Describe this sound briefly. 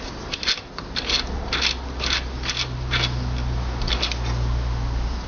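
Metal parts of a mower's chain-drive gearbox being handled, with scattered clinks and knocks.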